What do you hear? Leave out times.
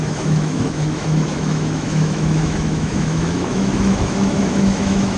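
Jet ski engine running steadily at speed while towing a biscuit tube, over the rushing of its jet wash and spray.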